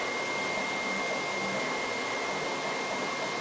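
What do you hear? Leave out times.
Flatbed cutting plotter running while kiss cutting.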